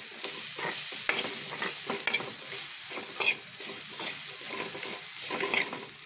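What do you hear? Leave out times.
A spoon stirring and scraping a crushed coconut masala around a frying pan, in many quick repeated strokes over a steady sizzle of hot oil.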